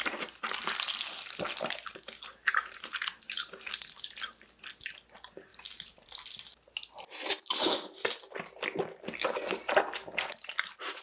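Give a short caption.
Close-miked wet slurping of noodles with chopsticks, mukbang style: first a few loud pulls of instant ramen.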